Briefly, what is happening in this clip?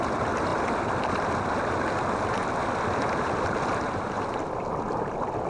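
Mountain stream water running and gurgling over a rocky bed, a steady rush.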